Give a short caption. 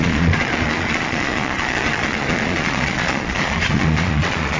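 A batteria, a long string of firecrackers laid along the street, going off in a fast, continuous crackle of bangs.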